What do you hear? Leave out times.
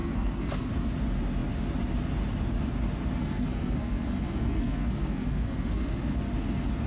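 Road sweeper truck's engine and vacuum system running steadily, a loud low drone.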